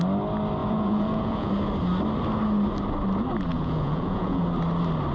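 Jet ski engine running at speed, its pitch rising just after the start, holding with small wavers and dropping a little about three and a half seconds in, over a steady rush of water and wind.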